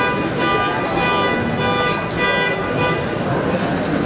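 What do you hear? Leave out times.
Crowd chatter in a large hall.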